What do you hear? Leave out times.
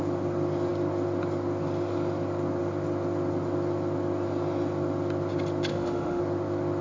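A steady low hum of several held tones, with a few faint single clicks as the dial and buttons of a Gardena MasterControl water timer are worked.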